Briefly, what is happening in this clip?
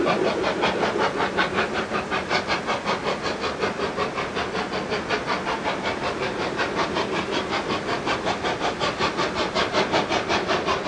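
NER Q6 0-8-0 steam locomotive working hard as it approaches with a train, its exhaust beating in quick, even chuffs.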